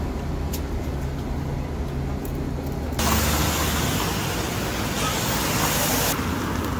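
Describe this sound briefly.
Steady low hum and rumble of a running vehicle.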